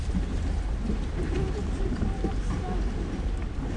light rain, people seeking for hiding on the pier
Sopot, Poland, 14 August